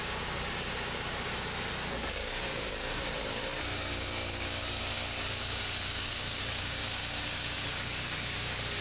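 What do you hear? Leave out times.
Portable twin-tank electric air compressor running steadily while it feeds air through a hose into a bus tire.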